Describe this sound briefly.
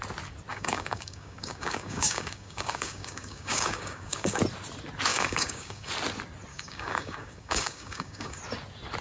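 Footsteps walking over a dry forest floor.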